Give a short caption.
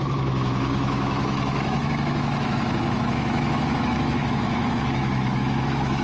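Heavy diesel earthmoving machinery running, continuous and loud.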